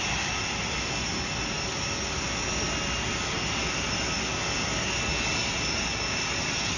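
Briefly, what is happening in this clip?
Steady jet aircraft engine whine and rumble.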